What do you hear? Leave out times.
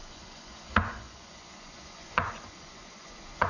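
Chef's knife chopping pickled cucumbers on a bamboo cutting board.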